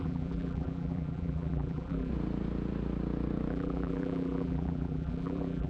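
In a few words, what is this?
motorcycle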